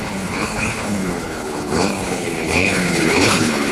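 Small bike motor running and being revved in short blips, its pitch rising and falling about four times.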